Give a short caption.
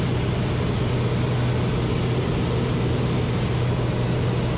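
Cabin noise inside a high-wing propeller light aircraft in flight: the engine and propeller drone steadily and loudly over rushing air, with a strong low hum.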